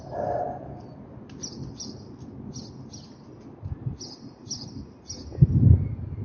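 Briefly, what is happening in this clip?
House sparrows chirping in short repeated bursts of two or three chirps.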